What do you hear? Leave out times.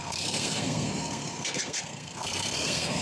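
Sonalika tractor's diesel engine running while its tipping trailer's bed is lowered.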